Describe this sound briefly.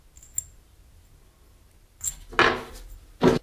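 Small metal clicks and light knocks from handling a steel drill bit and a hex nut on a workbench: a few quiet clicks.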